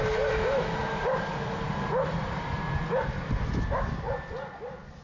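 A dog barking repeatedly: a quick run of five barks, then single barks about a second apart, with a short burst of several near the end. Underneath, the low rumble of an electric train pulling away fades steadily to near silence.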